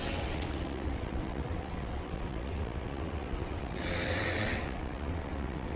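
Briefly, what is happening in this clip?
Steady rumble of city street traffic around a bus and streetcar terminal, with buses and a streetcar moving nearby.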